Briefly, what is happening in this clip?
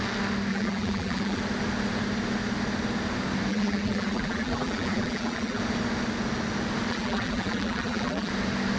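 DJI F450 quadcopter's four electric motors and propellers humming steadily in flight, heard close from the camera mounted on the frame, with a thin high whine above. The hum's pitch shifts slightly a few times as the throttle changes.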